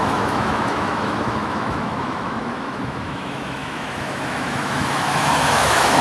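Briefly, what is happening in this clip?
Road traffic passing under the viaduct arch.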